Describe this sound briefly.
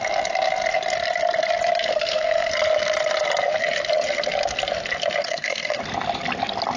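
Water running from a hanging filter bag into a mug. It starts as scattered drips and taps.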